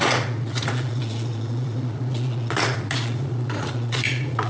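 Hands handling floral tape and cardstock flower parts: a few short rustles and scrapes, the loudest about two and a half seconds in, over a steady low hum.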